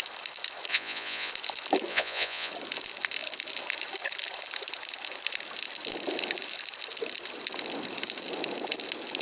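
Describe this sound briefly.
Underwater sound over a shallow coral reef: a steady, dense crackle of tiny clicks over a hiss of water, with irregular lower swishing of water around the camera.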